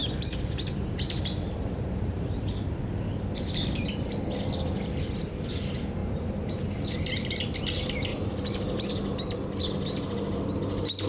Garak-ro, Gimhae-si, 韓国 - Birds singing
Birds singing, Traffic Sound, Aircraft flying through
Zoom H2n MS+XY
Gimhae, Gyeongsangnam-do, South Korea